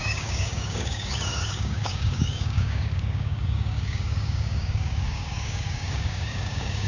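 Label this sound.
RC car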